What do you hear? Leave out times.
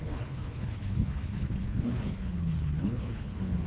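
Datsun 240Z rally car's straight-six engine approaching on gravel, revving up and down through the gears.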